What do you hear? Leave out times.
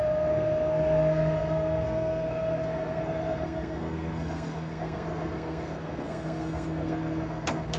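Running sound heard aboard a Seibu 2000 series electric train (set 2085F): the traction motors and gears whine over the wheel rumble, with a few sharp knocks. For the first part the whine holds its pitch at speed.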